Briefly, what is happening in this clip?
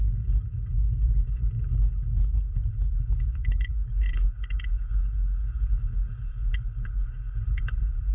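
Wind buffeting and road rumble on a bike-mounted GoPro microphone as a fixed-gear bicycle is ridden fast through city traffic.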